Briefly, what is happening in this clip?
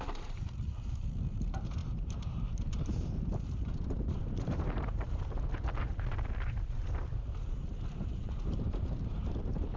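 Wind buffeting the microphone of a GoPro Hero5 Session on a mountain bike riding dry dirt singletrack, over the rumble of the tyres on the dirt, with scattered clicks and rattles from the bike over bumps.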